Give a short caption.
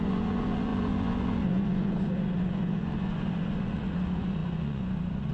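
Motorcycle engine running steadily while riding along, its pitch rising and falling slightly as the throttle changes.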